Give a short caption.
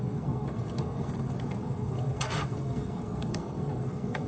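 Shaved beef, onions and mushrooms sizzling on a cast-iron griddle while a metal spatula scrapes and taps across it.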